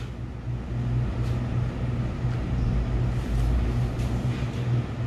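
Steady low mechanical hum of room background noise, with a few faint clicks.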